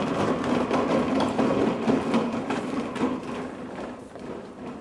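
Cleaning trolley rattling as it is pushed across a tiled floor, a dense run of small clicks that fades as it moves away.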